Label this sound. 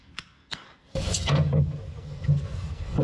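orbital sander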